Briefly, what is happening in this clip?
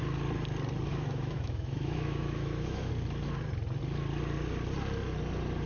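Honda ATC 200M three-wheeler's single-cylinder four-stroke engine running under way along a rough trail, its pitch rising and falling with the throttle.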